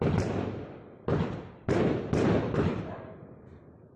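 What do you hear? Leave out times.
Brightsky 'Poseidon' 19-shot firework barrage firing its shots one after another.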